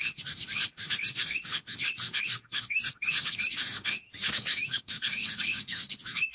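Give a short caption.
Bulbuls calling in a dense, fast chatter of short, rapidly repeated notes: agitated sooty-headed bulbul calls mixed with ruby-throated bulbul, a combination used as a bird-trapping lure.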